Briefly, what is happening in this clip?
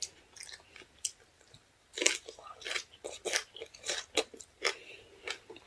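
A person chewing a hand-fed mouthful of water spinach (kangkong) and rice close to the microphone.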